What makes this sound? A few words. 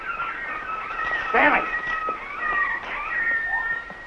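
man shouting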